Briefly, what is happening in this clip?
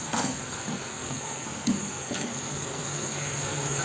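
Soup bubbling at a boil in an aluminium wok, with a metal spoon clicking against the pan a few times.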